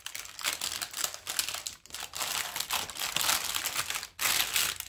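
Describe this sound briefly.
Taped-down tray lining being peeled and pulled away from a set slab of homemade apple fruit paste: a continuous crinkling, crackling rustle with a couple of brief pauses.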